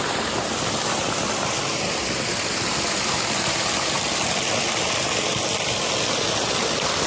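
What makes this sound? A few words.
stream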